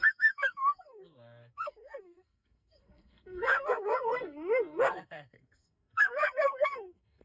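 A dog whining in high, wavering cries that rise and fall, in four bursts with short pauses between; the middle burst is the longest.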